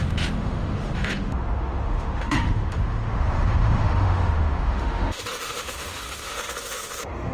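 Metal hand tools clinking against a van's wheel and bolts during wheel removal, with one sharp ringing metal clank about two and a half seconds in over a steady low rumble. A hiss starts and stops abruptly near the end, lasting about two seconds.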